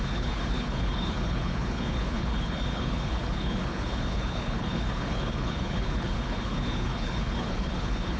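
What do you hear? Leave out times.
Steady low rumble with wind buffeting the microphone on the open deck of a ship, a faint high whine running through it.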